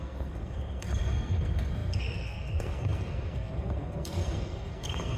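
Badminton rally on a wooden gym floor: sharp racket-on-shuttlecock hits and knocks, sneakers squeaking on the court, and the low thud of footsteps. The squeaks come in the middle and again near the end.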